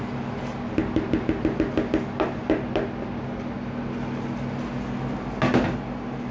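A rapid run of about a dozen light taps, some six a second, on a plastic mixing bowl as dry cake ingredients are knocked out of it into a metal sieve. A short double knock follows a couple of seconds later.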